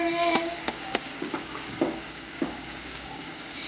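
Handmade corn tortilla cooking on a hot metal griddle, with a faint sizzle and about half a dozen small crackles and ticks as it puffs up. A brief drawn-out voice sounds in the first second.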